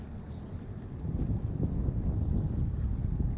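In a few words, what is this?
jet ski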